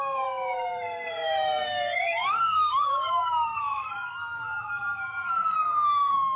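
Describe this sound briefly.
Sirens of an approaching police convoy wailing together, several at once, their pitches overlapping as each rises quickly and falls slowly.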